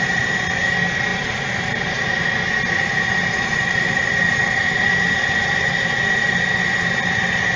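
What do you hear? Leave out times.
A small motor or fan running steadily: a constant hum carrying a high, steady whine.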